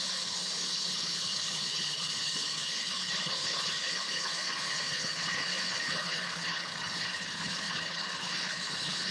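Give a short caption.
A gouge facing off the spinning Malaysian acacia blank on a Laguna wood lathe. The cut makes a steady shearing hiss over the lathe's hum.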